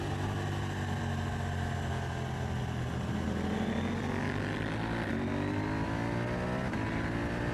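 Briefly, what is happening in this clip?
KTM 890 Duke R's parallel-twin engine under way, the revs climbing and falling through the gears.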